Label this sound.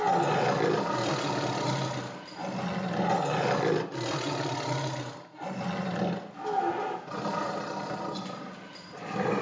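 animal roar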